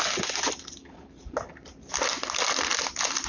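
Crinkling and crackling of a boxed stuffing mix's packaging being handled and opened by hand. It comes in two spells: a short one at the start and a longer, busier one from about halfway to near the end.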